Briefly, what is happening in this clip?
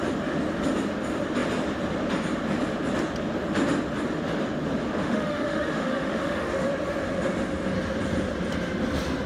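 Moscow Metro train running through a tunnel, heard from inside the carriage: steady wheel and rolling noise with a motor whine.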